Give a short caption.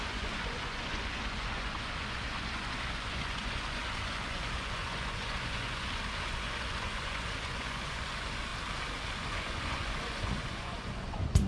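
Garden fountain's jets splashing into its basin: a steady rushing, rain-like hiss.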